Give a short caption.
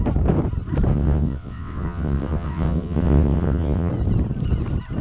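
A large flock of geese calling overhead: many overlapping honking calls, with a low rumble of wind on the microphone.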